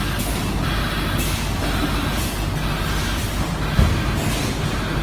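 Factory machine noise from a filter cage welding machine: a steady low hum with short bursts of hissing air about once a second, its pneumatic cylinders cycling. A single knock about three and a half seconds in.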